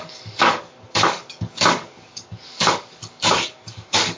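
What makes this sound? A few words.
knife chopping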